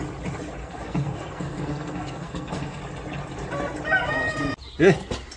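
A rooster crowing once, about three and a half seconds in, over a faint low steady hum.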